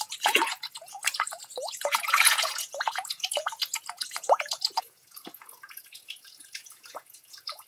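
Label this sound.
pouring water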